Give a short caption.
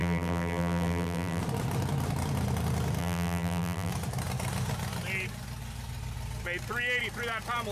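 Cammed 4.8-litre LS V8 in a first-gen Chevy S-10 running on a hub dyno for a tuning pull, heard from inside the cab.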